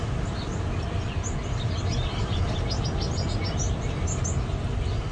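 Wind rumbling on the microphone, with small birds chirping in short high notes, including a quick run of chirps about halfway through.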